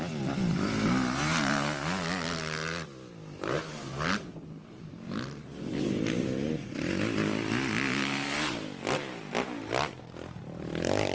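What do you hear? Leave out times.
Motocross dirt bike engine revving hard, its pitch climbing and dropping over and over as the rider works the throttle.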